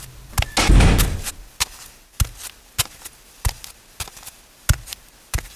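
Footsteps of one person walking on a hard floor, roughly three steps every two seconds. A door thuds shut about half a second in, the loudest sound here.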